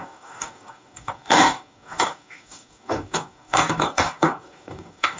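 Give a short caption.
Restored vintage Bon Clou can opener cutting around a tin can lid: quick, steady clicking of its toothed wheel as the key is turned, with a few louder clicks and knocks as it is handled and fitted on and taken off.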